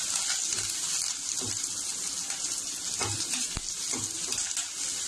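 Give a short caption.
Sliced shallots, green chillies and curry leaves sizzling faintly in hot coconut oil, with a few soft knocks of a silicone spatula against the pan as they are stirred.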